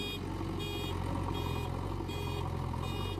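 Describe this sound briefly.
JCB 3DX Xtra backhoe loader's four-cylinder diesel engine running steadily under load as the machine struggles through deep mud.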